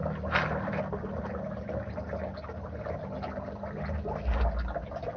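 Koi slurping and splashing at the pond surface as they feed, a watery gurgling with one sharper sound about half a second in and a brief low rumble near the end.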